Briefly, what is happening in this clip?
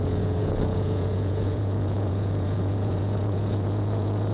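Nissan 240SX race car's engine under racing load.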